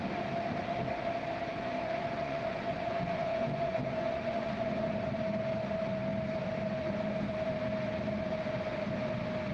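Cabin sound of an E6 series Shinkansen car running in toward its terminal stop: a steady whine that sinks slowly in pitch as the train slows, over a continuous running rumble.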